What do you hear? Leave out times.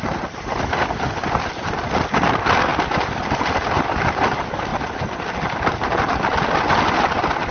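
Wind buffeting the microphone: a steady, rough rushing noise, with open sea water beneath it.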